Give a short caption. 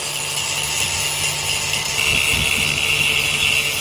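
A tool working metal, making a steady rasping, rubbing noise.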